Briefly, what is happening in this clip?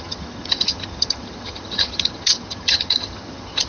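Scissors snipping through a thin clear plastic sheet: a string of short, sharp, uneven snips as the edge of a bent plastic sleeve is trimmed.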